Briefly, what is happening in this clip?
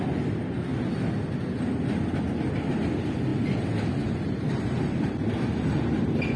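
Loaded flat wagons of a freight train rolling past at steady speed: a continuous rumble of steel wheels on the rails.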